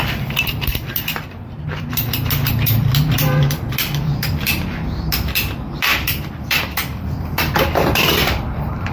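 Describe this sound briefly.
Irregular sharp clicks, taps and knocks of a PVC electrical conduit being handled and fitted, with a steady low hum underneath.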